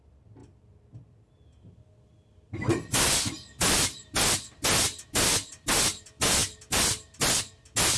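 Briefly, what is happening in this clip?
The bus's compressed-air system being bled down.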